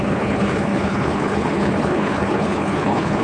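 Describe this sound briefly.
Steady mechanical hum with a constant low tone and a fainter higher one.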